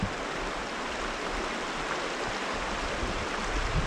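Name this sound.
river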